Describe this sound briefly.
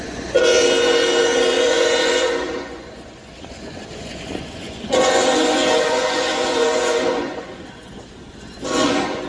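Union Pacific diesel locomotive's multi-note air horn sounding two long blasts and a short one, the standard grade-crossing signal, over the steady rolling and clatter of loaded coal hoppers passing.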